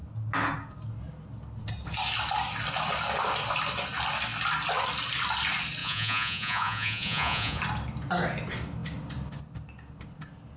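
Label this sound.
water tap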